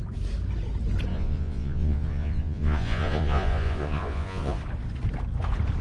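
Wind rumbling on the microphone over shallow river water, with water splashing and sloshing from about two and a half seconds in to about four and a half seconds in.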